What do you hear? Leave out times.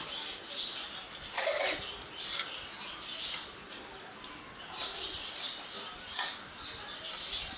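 Spoons and an aluminium pot clinking against plates during a meal.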